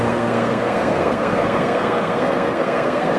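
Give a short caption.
Trains at a station platform.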